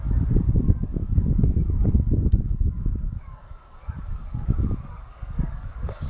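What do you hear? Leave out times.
A pack of hounds baying in the distance, a faint, broken chorus of calls.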